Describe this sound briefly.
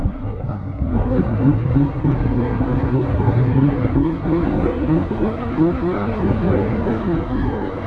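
Polaris SKS 146 snowmobile's two-stroke engine running under way.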